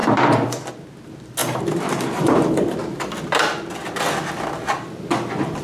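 Adhesive tape being pulled off the roll and handled, in several short ripping crackles a second or so apart.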